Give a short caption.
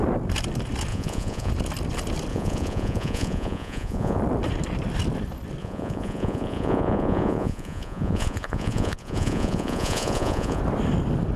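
Downhill mountain bike descending fast on a dirt and gravel trail: knobby tyres crunching and rumbling over the ground.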